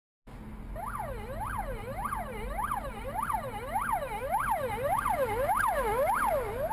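Emergency vehicle siren in a fast yelp, its pitch sweeping up and down a little under twice a second over a low rumble of road noise; it cuts in abruptly about half a second in.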